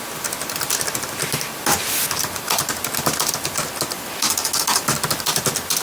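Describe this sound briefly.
Typing on a Kensington Slim Type (K72357USA) scissor-switch keyboard: a quick, continuous run of quiet, light keystrokes.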